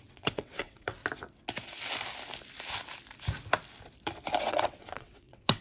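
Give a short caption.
Jewelry packing wrap crinkling and rustling as a wrapped piece is unwrapped, with sharp clicks and light clinks of jewelry handled among it.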